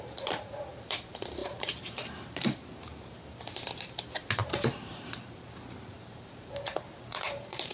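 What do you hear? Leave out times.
A tarot deck's cards being handled and turned over one after another, giving irregular light clicks and taps of card stock, sometimes several in quick succession.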